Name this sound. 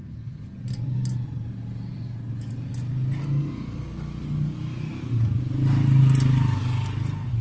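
metal tools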